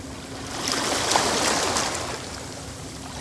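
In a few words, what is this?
waves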